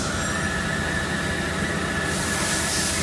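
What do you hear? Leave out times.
Injection moulding machine running a PET preform mould through its cycle.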